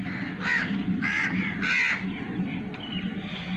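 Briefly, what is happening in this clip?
Short, harsh animal calls, five in all.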